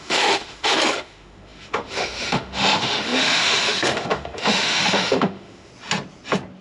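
Evolution S355CPS metal-cutting chop saw dragged and swivelled on a workbench: its base scrapes across the bench top in several rough strokes, with sharp knocks in between and a few near the end.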